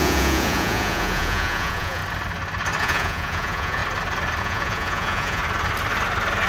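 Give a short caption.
Massey Ferguson 385 tractor's four-cylinder diesel engine idling steadily just after starting, with a few short knocks along the way.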